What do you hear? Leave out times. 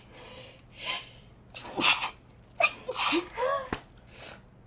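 A person sneezing over and over.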